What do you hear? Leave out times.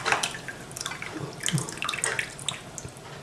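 Hot ginger infusion pouring from a stainless saucepan through a mesh strainer into a ceramic cup.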